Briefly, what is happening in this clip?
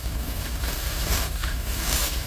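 Plastic bags rustling as they are handled and packed.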